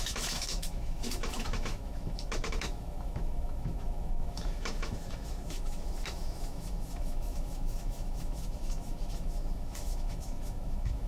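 Baseball trading cards being pulled from a foil pack and flipped through by hand: scattered light clicks, taps and rustles of card stock, over a steady low hum.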